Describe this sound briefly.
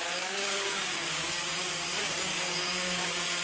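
XK X380 quadcopter's four motors and propellers spooling up as it lifts off the floor.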